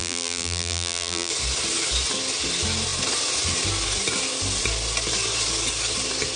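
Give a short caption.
Chopped tomatoes and onions sizzling in hot oil in a pressure cooker as a spoon stirs them.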